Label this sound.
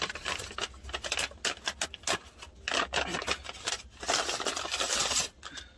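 envelope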